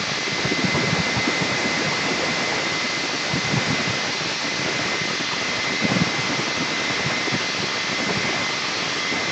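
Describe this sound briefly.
Handheld hair dryer running steadily, a constant blowing rush with a thin high whine, used to dry a freshly sprayed coat of leather dye.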